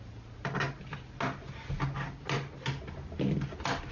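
Sharp plastic clicks and snaps, about seven of them over three seconds starting a second in, as a Dell laptop's keyboard is worked loose from the top case and its clips release.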